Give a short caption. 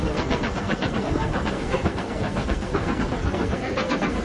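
Passenger train running along the track, heard from inside the carriage: a steady low rumble with rapid, closely spaced clicking from the wheels and rails.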